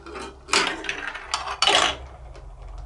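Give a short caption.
A handful of small plastic balls clattering and rolling down the plastic tracks of a block marble run, in two dense waves.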